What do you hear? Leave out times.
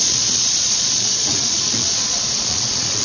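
Compressed air rushing through a car tyre's valve on a tyre-changing machine.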